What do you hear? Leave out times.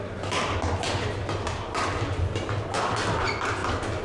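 Badminton rally: sharp cracks of rackets striking the shuttlecock at irregular intervals, with short squeaks of shoes on the court mat between them.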